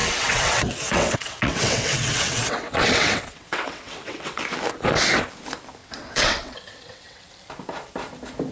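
Rustling handling noises as laces are pulled out of a track spike and nitrile gloves are put on, with a few short, louder swishes in the middle.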